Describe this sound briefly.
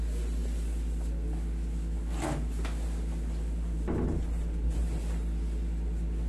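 A steady low electrical hum in a small room.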